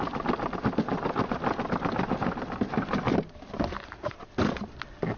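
Cardboard rubbing and scraping as a tight-fitting box lid is worked off, then a paper instruction sheet rustling as it is lifted out: a dense run of small crackles with a few sharper knocks about three and a half and four and a half seconds in.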